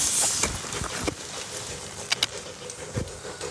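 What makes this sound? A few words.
steam locomotive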